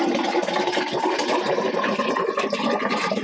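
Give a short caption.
Ion water sports drink pouring steadily from an upturned plastic bottle into a tall glass, a continuous splashing stream whose faint tone rises slowly as the glass fills.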